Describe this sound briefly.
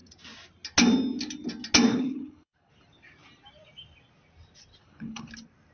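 Scattered metal clicks, knocks and rattles from handling the fittings and controls of a gas fryer.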